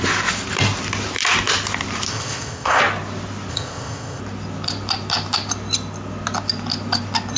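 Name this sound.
phone parts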